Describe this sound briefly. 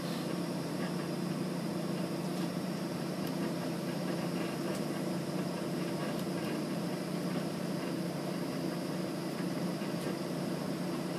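Aircraft engines running steadily while taxiing, heard from inside the passenger cabin: a constant low hum with a thin, high, steady whine above it.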